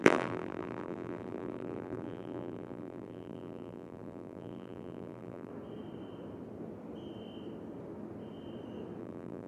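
A single sharp bang, typical of the pistol shot fired as a team pursuit team crosses the finish line. It is followed by a faint run of short high tones, about one a second.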